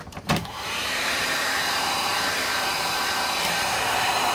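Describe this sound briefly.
A few knocks.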